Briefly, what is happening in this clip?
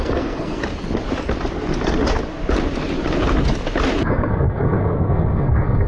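Mountain bike riding down a rooty dirt trail, heard from a camera on the bike: steady wind rumble on the microphone, tyre noise and the rattle and knocks of the bike over roots and bumps.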